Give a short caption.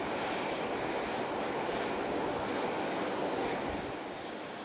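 Model jet turbine running on a test stand with a steady high whine.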